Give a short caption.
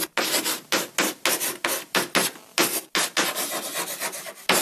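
Chalk writing on a board: a rapid, irregular run of short scratchy strokes, with two brief pauses.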